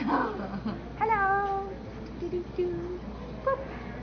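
A person's high-pitched voice: one drawn-out call about a second in that slides down and then holds, followed by a few shorter notes.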